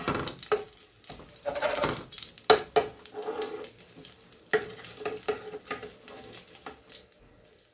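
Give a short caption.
Eggs sizzling in oil in a frying pan, with a metal ladle scraping and knocking against the pan at irregular intervals as the eggs are lifted out.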